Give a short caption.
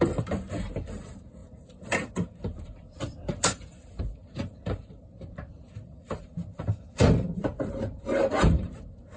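A wooden cabinet being pried loose with a flat metal hand tool.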